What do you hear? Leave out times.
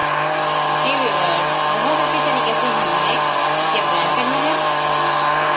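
Anex countertop blender running at a steady speed, puréeing mango chunks with cream into a shake.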